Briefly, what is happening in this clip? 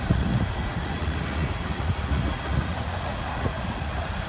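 Freight train of oil tank cars rolling past: a steady rumble of wheels on rail with scattered clicks and knocks, and a few faint high squeals.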